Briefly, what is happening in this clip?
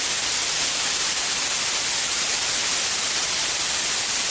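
Steady white noise: an even, unbroken hiss, strongest in the treble, with no change in level.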